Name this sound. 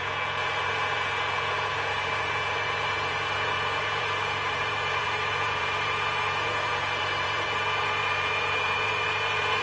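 lathe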